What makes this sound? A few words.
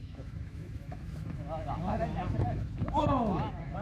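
volleyball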